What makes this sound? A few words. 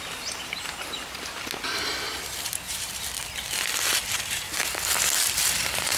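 leaf litter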